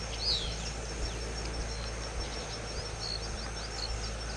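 Outdoor ambience: a small bird giving a string of quick chirps and short whistled notes over a steady high insect trill and a low background rumble.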